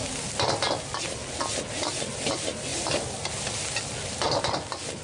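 Fried rice being stir-fried in a steel wok: a metal ladle scrapes and knocks against the pan over a steady sizzle, with a few sharper scrapes about a second in, near two seconds and at about four and a half seconds.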